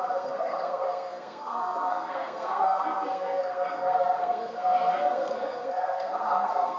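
People's voices over a steady held tone that dips briefly twice.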